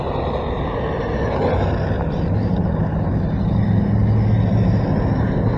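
Tamiya FF-03 radio-controlled car running on asphalt: a steady rumble with wind noise, and a faint whine that falls and then rises in pitch as the car's speed changes.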